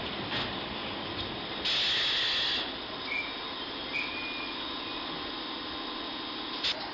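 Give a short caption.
London Underground Metropolitan line A Stock train running into the platform: a loud rumble and rub of steel wheels on the rails.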